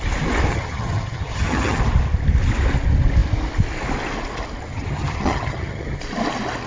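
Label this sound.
canoe paddling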